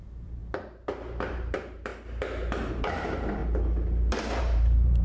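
Metal parts of a ZF 5HP24 automatic transmission clinking and knocking as the last of them are pulled out of the case during teardown: a run of sharp taps and knocks, turning into a denser, continuous rattle in the second half.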